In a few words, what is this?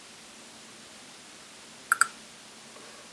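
computer mouse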